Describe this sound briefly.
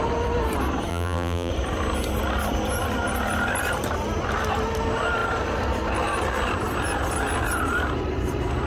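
An RC rock crawler's electric motor and gears whining at low speed.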